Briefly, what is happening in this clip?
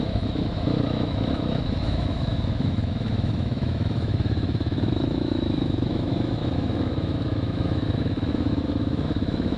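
Off-road dirt bike engine running under changing throttle as the bike rides over a rocky trail, heard from the rider's body-mounted camera.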